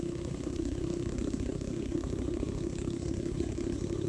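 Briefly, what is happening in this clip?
Mini bike's small single-cylinder engine running steadily under way.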